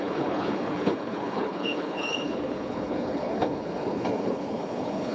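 A Class 484 third-rail electric train, a converted ex-District line D-stock tube train, pulling into the platform and rolling past close by. There is a brief high squeal a little after one and a half seconds in, and a few light clicks from the wheels.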